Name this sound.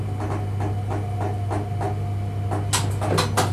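train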